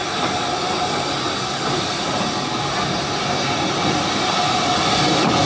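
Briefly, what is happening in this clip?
SR U Class mogul steam locomotive No. 31806 drawing close at low speed, tender first, with a steady hiss of steam that grows louder as it comes alongside.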